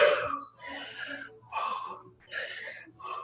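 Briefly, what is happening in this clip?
A man breathing hard during split squats.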